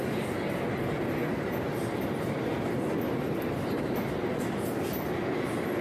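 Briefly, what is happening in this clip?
Moscow Metro 81-760/761 Oka train heard from inside the car while running through the tunnel: a steady rumble of wheels on rails, with a few sharp knocks.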